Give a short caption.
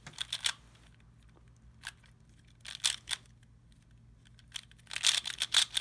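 Plastic 3x3 speed cube being turned fast by hand, its layers clacking in quick flurries of clicks.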